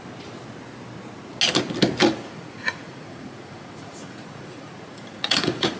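Light clicks and taps of small hard plastic items being handled at a model-building bench: a cluster of clicks about one and a half seconds in, a single click a moment later, and another cluster near the end.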